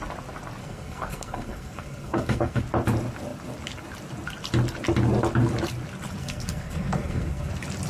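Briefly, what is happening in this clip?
Metal ladle stirring a chicken stew in an aluminium pan: soft liquid sloshing.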